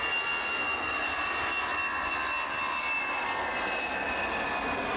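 The CFM56 turbofan engines of an Airbus A318 at takeoff thrust during the takeoff roll. A steady loud rush carries a high fan whine that slowly drops in pitch as the aircraft passes.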